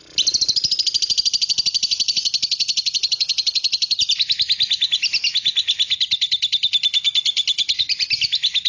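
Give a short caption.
Fischer's lovebird chattering in a long, fast, unbroken trill.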